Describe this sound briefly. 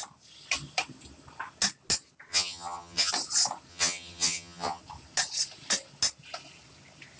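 Metal spatula scraping and tapping a stainless steel wok in quick, irregular strokes while stir-frying minced pork, with short bursts of sizzling.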